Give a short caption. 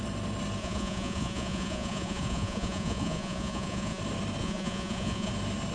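Bell 429 twin-engine helicopter in flight: a steady rotor and engine drone with a faint high whine.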